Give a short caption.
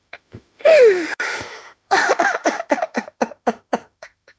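A person laughing hard in three fits.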